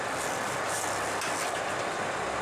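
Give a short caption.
Steady rush of wind and sea with the boat's engine running under it, with a few brief sharp ticks and splashes.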